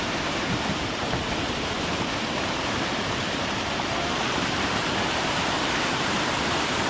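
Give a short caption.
Mountain river water pouring over boulders in a small whitewater cascade close by: a steady, loud rush of water.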